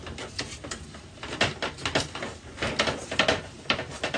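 Hard plastic dollhouse pieces clicking and knocking together as they are handled and fitted into place, a quick irregular run of light clicks and taps.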